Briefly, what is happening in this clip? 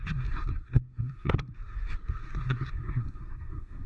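Handling noise on a GoPro camera: repeated clicks and knocks against the camera housing as it is gripped and moved, over a steady low rumble.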